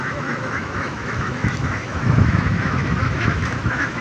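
A flock of young domestic ducks quacking, many calls overlapping in a steady din.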